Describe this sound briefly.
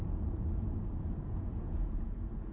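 Steady low rumble of a car driving in city traffic, heard from inside the cabin: engine and tyre noise, with a few faint clicks.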